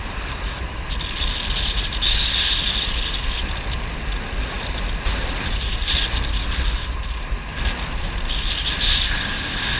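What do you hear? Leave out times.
Motorbike riding along a road: wind buffeting the camera microphone, with the engine running underneath in a steady low rumble.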